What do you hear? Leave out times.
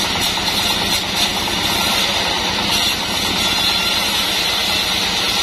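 Homemade band sawmill running steadily, its band blade sawing lengthwise through wooden beams. The machine sound holds at an even level throughout.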